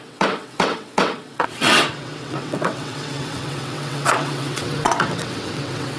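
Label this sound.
hammer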